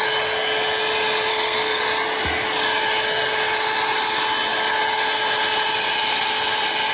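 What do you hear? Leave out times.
Handheld hair dryer running steadily, a constant motor whine over the hiss of rushing air, as it blows through long hair.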